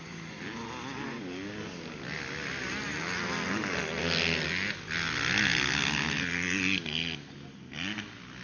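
Motocross dirt-bike engines revving up and down as they go round the track, several at once. One bike passes close, loudest about four to seven seconds in, then fading.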